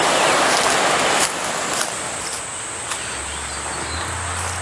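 Creekside ambience: a steady, high-pitched insect trill over a soft hiss, which is louder for the first second and a half, with a few faint ticks.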